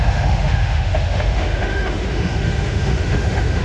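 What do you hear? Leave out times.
Diesel train passing close by: deep engine rumble and wheels clicking over the rails.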